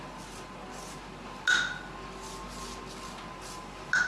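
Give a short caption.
A pastry brush clinking against a small ceramic bowl of egg white as it is dipped and brushed across cookie dough in a baking pan.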